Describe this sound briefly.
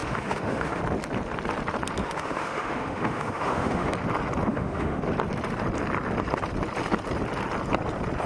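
Mountain bike descending a loose gravel trail: steady wind rush on the handlebar-mounted camera's microphone, with the tyres crunching over stones and constant quick rattles and clicks from the bike over the rough ground.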